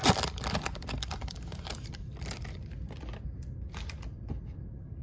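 Foil wrapper of a trading-card pack crinkling and rustling as it is torn open and handled, dense for the first two seconds, then thinning to a few faint rustles.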